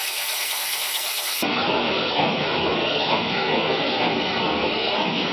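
A small 3D-printed nutating disk compressed-air engine running and spinning a carbon fibre propeller: a steady rushing hiss of air and propeller whir. Nearly one and a half seconds in, the sound abruptly turns fuller and deeper.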